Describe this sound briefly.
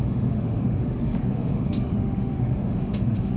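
Steady low rumble of an Airbus A380's cabin in flight, with a knife and fork clinking against a china plate now and then.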